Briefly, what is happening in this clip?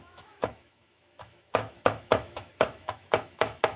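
Kitchen knife chopping garlic on a wooden cutting board.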